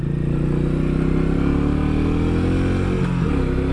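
Royal Enfield Meteor 350's air-cooled 349cc single-cylinder engine pulling under acceleration, its pitch rising steadily. About three seconds in the pitch drops suddenly with a gear change, then climbs again.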